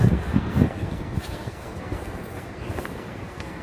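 Steady low rumble of street and traffic noise, with a few soft knocks and rustles of handling in the first second.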